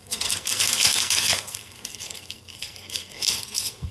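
Parchment paper crinkling and rustling under hands rolling plumber's putty into a rope, in irregular faint bursts that are busiest in the first second and a half. A soft knock near the end.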